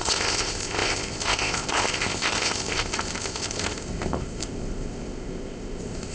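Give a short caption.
Bare hands crushing and crumbling reformed gym chalk blocks, giving continuous crumbly crunching with many small sharp clicks.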